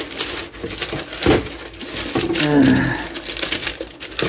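Parchment paper crinkling and rustling as it is handled in a metal baking pan, with one sharp knock about one and a half seconds in.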